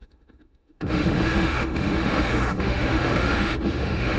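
Ridgid oscillating spindle sander running as the edge of a thin wooden board is pressed against a homemade sanding stick, sandpaper wrapped on a 1/2-inch dowel. The steady sanding noise starts suddenly about a second in and dips briefly about once a second.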